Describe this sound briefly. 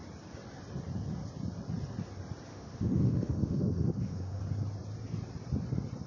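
Steady outdoor background noise: an even hiss.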